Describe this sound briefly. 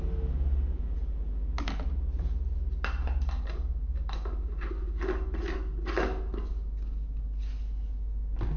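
Small glass blender jar and plastic container being handled as dry bird-feed crumble is poured in and the jar's green blade base is fitted: a string of sharp clicks and knocks of glass and plastic.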